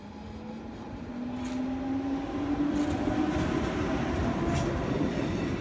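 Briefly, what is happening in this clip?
GoldenPass Panoramic train passing close by, hauled by an electric locomotive.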